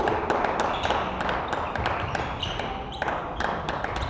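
Table tennis balls clicking irregularly on tables and bats in rallies around the hall, over a steady low murmur of the sports hall.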